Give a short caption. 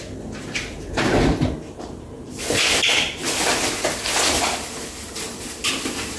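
Irregular kitchen handling sounds: a metal spoon stirring and scraping in a cooking pot, with a few short knocks of cookware.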